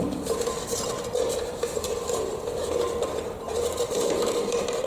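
Folded paper slips rustling and crackling as a hand stirs through them in a small glass bowl, with light taps of fingers and paper against the glass.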